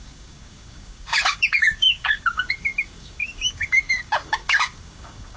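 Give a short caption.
Crimson rosella (pennant rosella) calling.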